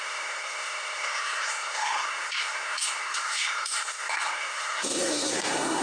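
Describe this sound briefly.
An open-back inclinable crank punch press being switched on.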